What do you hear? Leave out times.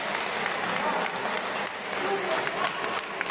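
Spectators clapping after a table tennis rally.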